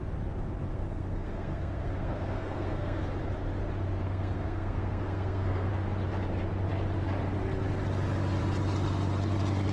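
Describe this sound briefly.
Scania heavy truck's diesel engine running at a steady cruise alongside, with tyre and wind noise.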